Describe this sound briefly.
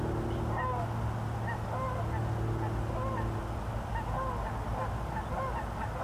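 Geese honking over and over, many short calls overlapping, with a steady low hum underneath.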